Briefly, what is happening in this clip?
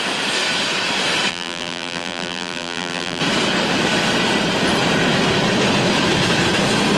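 Coal hopper cars of a freight train rolling past close by: a continuous roar of steel wheels on rail with clickety-clack over the joints.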